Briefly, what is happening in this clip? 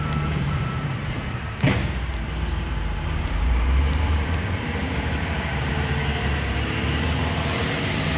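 A steady low drone like a motor vehicle's engine running.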